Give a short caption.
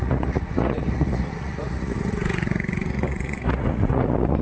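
A moving road vehicle running loudly and steadily.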